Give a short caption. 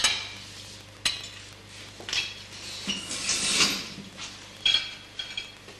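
Plates and cutlery clinking and knocking on a wooden table as a waiter sets it: a handful of separate sharp clinks, some ringing briefly, with softer rustling between them.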